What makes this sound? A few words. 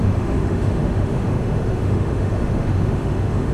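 room noise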